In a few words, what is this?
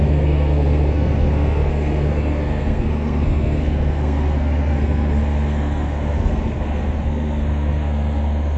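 diesel engine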